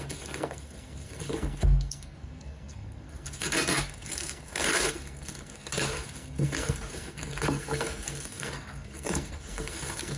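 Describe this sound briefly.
Plastic packaging and bubble wrap crinkling and tearing by hand as a parcel is unwrapped, in irregular rustles and sharp crackles.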